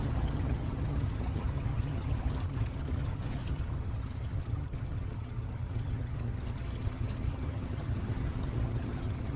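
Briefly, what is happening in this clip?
Diesel engine of an inland cargo barge, a steady low drone with a constant hum, as the vessel passes close by.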